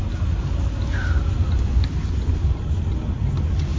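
Steady low rumble of road and engine noise heard inside the cabin of a moving taxi.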